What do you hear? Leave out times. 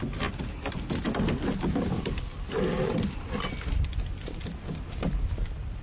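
Irregular small clicks, taps and rattles of fishing gear being handled in a canoe as a largemouth bass is held and a lip-grip scale is clipped onto its jaw.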